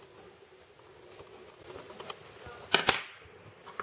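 Pencil lead scratching faintly on paper as the outline of a vase is drawn, then two sharp knocks about three seconds in as the pencil is set down on the paper.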